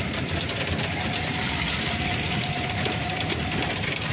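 Auto-rickshaw engine running steadily as it drives along, heard from inside the open passenger cabin.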